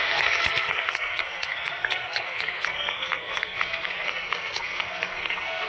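Audience applauding: many hands clapping, swelling to its loudest about half a second in, then carrying on steadily.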